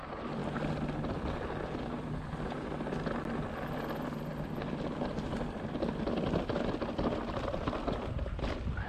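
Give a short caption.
Fezzari La Sal Peak mountain bike ridden down a rough dirt trail: a steady rush of wind on the handlebar camera's microphone mixed with tyre and frame rattle, and a few sharper knocks over bumps.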